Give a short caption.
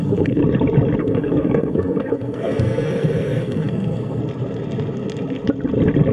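Underwater sound.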